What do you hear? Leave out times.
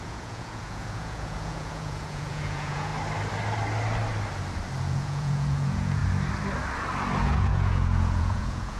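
Street traffic: cars driving past one after another, each swelling and fading.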